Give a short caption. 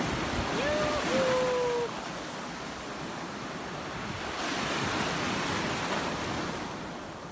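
Small sea waves breaking and washing in the shallows, the surf swelling louder several times.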